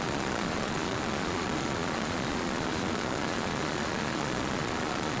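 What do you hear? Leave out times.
Hangar 9 Alpha 60 RC trainer airplane's engine and propeller running steadily in flight, a constant tone under heavy wind noise on the plane-mounted camera.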